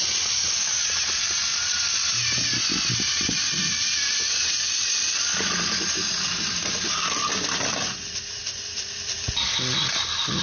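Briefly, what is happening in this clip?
Small battery-powered toy train engines' electric motors whining and their gears rattling as two engines push head to head against each other.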